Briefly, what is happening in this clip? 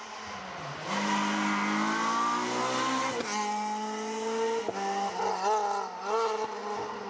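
Renault Clio rally car passing at speed.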